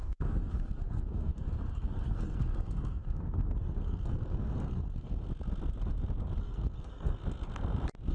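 Wind buffeting the camera microphone on the deck of a sailing yacht under way: a loud, steady low rumble that cuts out for an instant twice.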